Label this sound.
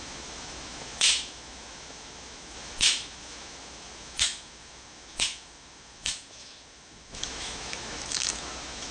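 clicks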